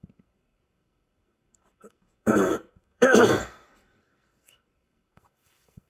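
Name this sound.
cough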